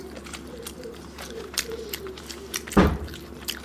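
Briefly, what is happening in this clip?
Two people eating rice and curry by hand: wet chewing, smacking and small clicks from mouths and fingers working the rice.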